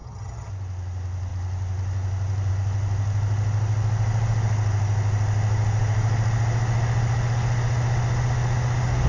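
Four-wheel-drive tour vehicle's engine running steadily as it drives along a road, with a low hum under road and wind noise; it fades in over the first couple of seconds.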